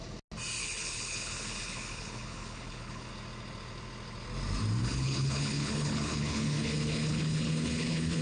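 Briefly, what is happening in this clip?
Diesel underfloor engines of a Class 170 Turbostar multiple unit idle quietly.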